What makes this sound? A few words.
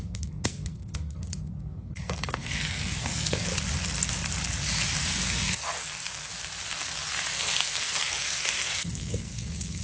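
frying food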